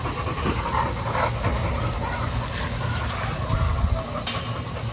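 American bully dog panting with its mouth open.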